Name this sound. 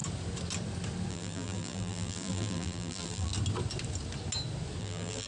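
rooster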